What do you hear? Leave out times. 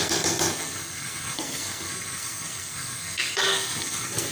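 Metal spoon stirring thick haleem in a steel pot, scraping the bottom and sides with a few clinks against the metal.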